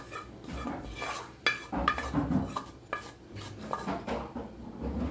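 A wooden spatula scraping and tapping a frying pan, clearing out dry-roasted grated coconut, with irregular knocks of the pan. The pan is also set down on the gas stove.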